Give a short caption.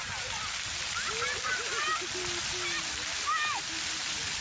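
Splash-pad ground jets spraying and splattering water onto wet pavement with a steady hiss, with children's high calls and squeals rising and falling over it.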